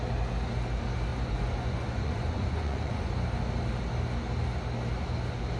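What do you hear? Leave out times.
Stout being poured slowly from a can into a tilted glass, over a steady low hum and hiss of machinery in the background.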